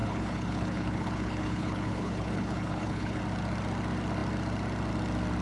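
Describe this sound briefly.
Light aircraft's piston engine and propeller running at a steady, unchanging drone, heard from inside the cabin.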